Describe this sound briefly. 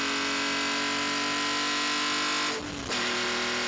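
BMW E46 M3's S54 straight-six heard at the intake of an aftermarket GSR carbon airbox: induction noise under hard acceleration, pitch climbing through the gears with a brief dip at each of four upshifts.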